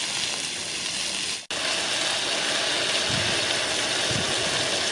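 Diced vegetables frying in hot oil in a pan, a steady sizzle, stirred with a spatula. The sound cuts out for an instant about one and a half seconds in.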